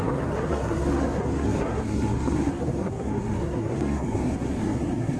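Small tiller-steered outboard motor running steadily, pushing an open motorboat along at speed, with wind noise on the microphone.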